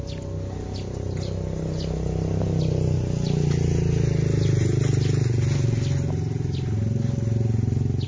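Diesel locomotive engine running during shunting: a steady low drone that swells louder around the middle and eases off a little near the end.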